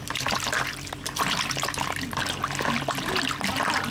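Hands swishing and squeezing chopped Malabar spinach (pui shak) leaves and stems in a plastic basin of water, giving a run of small, irregular splashes and trickles.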